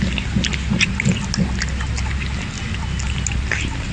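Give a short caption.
Two cats chewing wet cat food chunks from a plate: faint, scattered wet clicks of eating over a low steady rumble.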